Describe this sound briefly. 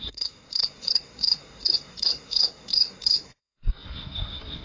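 Crickets chirping.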